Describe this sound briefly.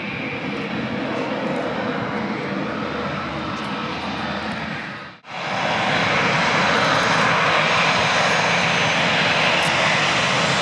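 Airliner jet engines running as an Airbus A319 moves along the runway. After a sudden cut, the louder jet engines of an Airbus A321 at takeoff power on its takeoff roll.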